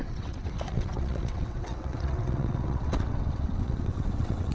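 Motorcycle engine running with a steady low rumble, wind on the microphone, and a few sharp knocks as the bike goes over rocky ground.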